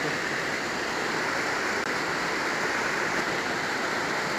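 Muddy floodwater rushing in a rain-swollen stream: a steady, churning wash of water noise.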